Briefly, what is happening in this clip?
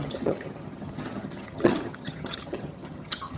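A child chewing a mouthful of Hubba Bubba Bubble Tape gum: faint, wet mouth smacks and clicks at irregular moments.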